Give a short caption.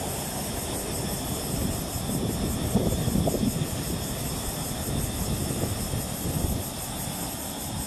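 Ocean waves breaking and washing up over sand and around boulders at the water's edge.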